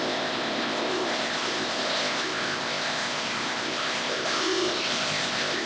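Tri-ang R.555/R.556 Blue Pullman model train running on the layout track: a steady whirr and rattle from its motor bogie and ribbed wheels, growing slightly louder about four and a half seconds in.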